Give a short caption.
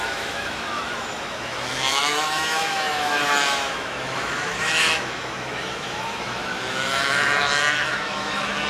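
Car engines accelerating through a city intersection, their pitch rising and falling as the cars pass.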